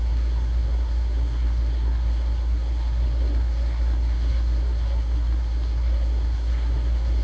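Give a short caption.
Steady low electrical or fan-like hum.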